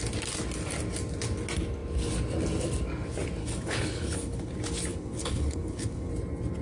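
Pokémon trading cards being handled, with scattered light rustles and clicks.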